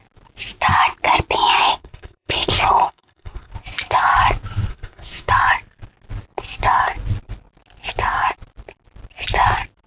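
Close-up inaudible ASMR whispering: short breathy phrases with pauses, about one a second.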